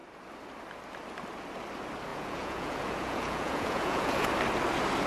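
Shallow mountain river rushing over stones: a steady wash of water noise that fades in from near silence and grows steadily louder.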